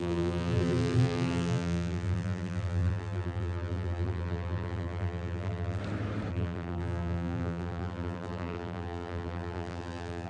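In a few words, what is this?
car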